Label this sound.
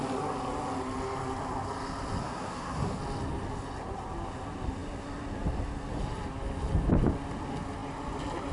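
RC boat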